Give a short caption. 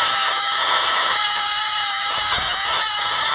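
A new L5 electric paddle mixer churning joint compound in a plastic bucket.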